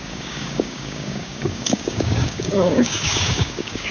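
Domestic cat purring faintly while being stroked, a low uneven rumble over the second half, with a brief murmured voice about three seconds in.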